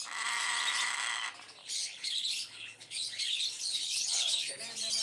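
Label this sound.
parrot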